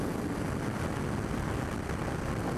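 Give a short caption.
Suzuki Hayabusa inline-four engine running at a steady highway cruise under heavy wind rush on the microphone.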